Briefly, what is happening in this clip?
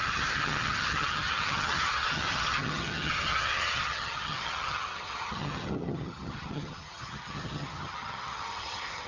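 Harrier GR9's Rolls-Royce Pegasus turbofan taking off and climbing away.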